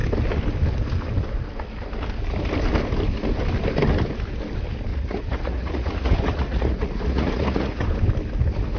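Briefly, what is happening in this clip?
Wind buffeting an action camera's microphone while a mountain bike rides a rough dirt trail, with tyre noise and frequent knocks and rattles from the bike over bumps. The rumble swells and eases over the ride.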